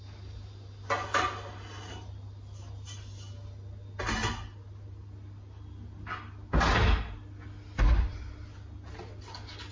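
Kitchen cupboard doors and drawers being opened and shut: a few separate knocks and clatters, the two loudest thumps about two-thirds of the way in, over a steady low hum.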